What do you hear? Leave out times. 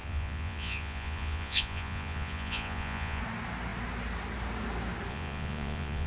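Lovebirds giving short, sharp, high-pitched chirps, a dozen or so scattered singly and in quick pairs.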